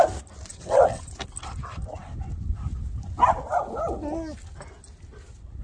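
A dog barking twice in quick succession, then a longer whining yelp that falls in pitch about three seconds in.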